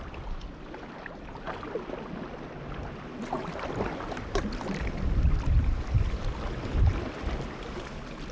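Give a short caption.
Kayak being paddled on the sea: water splashing and lapping around the paddle and hull. Gusts of wind buffet the microphone a few times.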